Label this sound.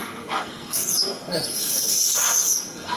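animal call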